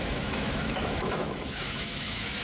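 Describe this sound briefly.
Steady noise of running sheet-metal workshop machinery, a continuous rumble with hiss, and no distinct strikes.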